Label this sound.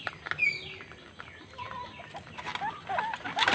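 animal calls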